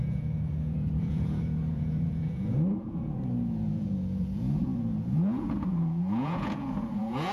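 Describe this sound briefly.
Ferrari 458's 4.5-litre V8 idling steadily.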